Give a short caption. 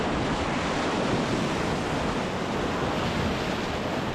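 Whitewater rapids of the Upper Nantahala River rushing steadily, heard up close from an open canoe running the river.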